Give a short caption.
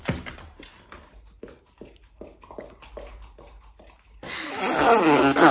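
Chocolate Labrador licking yogurt from a cup and the floor: irregular small wet clicks and laps.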